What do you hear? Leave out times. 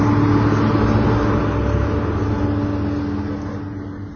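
A vehicle engine running steadily at low speed, a constant low drone.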